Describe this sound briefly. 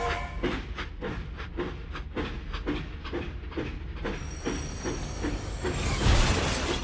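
Tractor engine running steadily, broken by several abrupt cuts.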